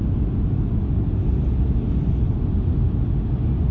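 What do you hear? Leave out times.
Wind buffeting the action camera's microphone: a steady low rumble.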